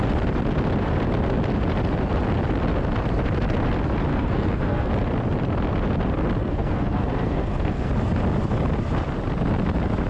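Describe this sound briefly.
Wind rushing over the camera microphone on a moving motorcycle, a Honda CB500X's parallel-twin engine running underneath the wind noise.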